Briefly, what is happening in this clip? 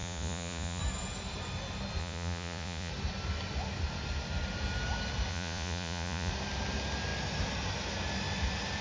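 Turbine helicopter running close by: a high turbine whine climbs slowly and steadily in pitch over the continuous low beat of the rotor blades, as the engine spools up.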